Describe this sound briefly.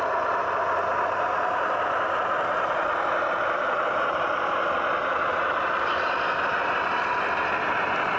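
Onboard sound of HO scale Broadway Limited Imports GE AC6000CW model locomotives with Paragon 2 sound: the recorded sixteen-cylinder turbo diesel running steadily, played through the models' small speakers.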